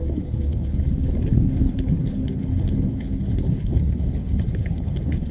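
Underwater ambience: a steady low rumble with scattered crackling clicks, and a faint held low tone through the middle.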